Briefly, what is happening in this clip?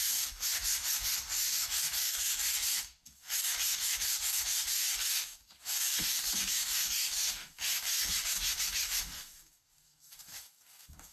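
Sandpaper rubbed by hand over the painted wooden frame of a cabinet door in quick back-and-forth strokes: the final sanding of the paint. The strokes stop briefly several times.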